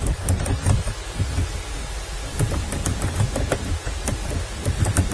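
Typing on a computer keyboard: quick runs of key clicks in two spells, with a pause of about a second and a half in the middle.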